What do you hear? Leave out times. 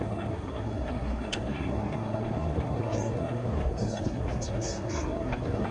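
Turn-signal indicator ticking steadily inside a truck cab over the low, steady rumble of the running engine.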